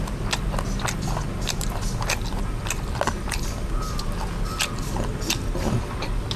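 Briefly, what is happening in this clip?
People eating biryani: chewing and handling the food.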